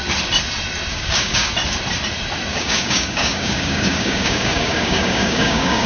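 Empty rock hopper cars of a freight train rolling past, their wheels clicking over rail joints. About five and a half seconds in, the rear distributed-power Union Pacific diesel locomotives arrive, and a steady engine hum comes in and grows louder.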